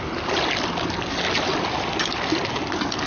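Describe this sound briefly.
Small waves lapping and splashing against a concrete shoreline.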